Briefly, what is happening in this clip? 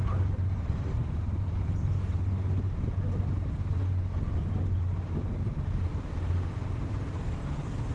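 Kubota SVL75-2 compact track loader's diesel engine running steadily.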